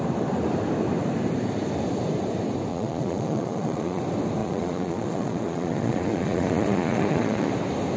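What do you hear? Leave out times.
Sea surf breaking and washing up a pebble beach.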